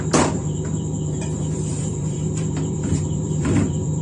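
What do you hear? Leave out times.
A few short knocks and rattles as parts inside an opened induction cooktop's plastic casing are handled.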